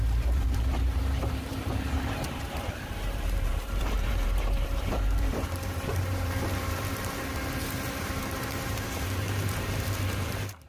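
Wind rumbling on the microphone outdoors, with a faint steady hum behind it; it cuts off abruptly near the end.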